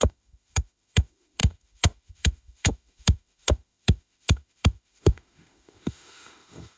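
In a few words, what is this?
knocking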